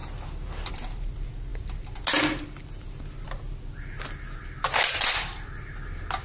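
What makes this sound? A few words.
toy gun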